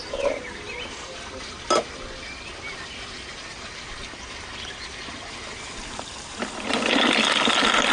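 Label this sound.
charcoal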